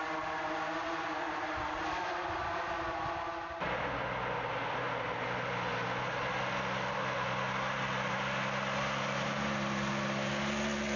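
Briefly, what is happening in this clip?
Off-road race truck engine at speed. It runs at a steady pitch.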